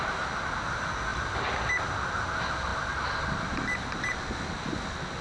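A few short, high beeps, mostly in pairs a couple of seconds apart, from the quadcopter's radio transmitter as its trim is adjusted during a hover. Behind them is a steady rushing background of wind and the hovering quadcopter.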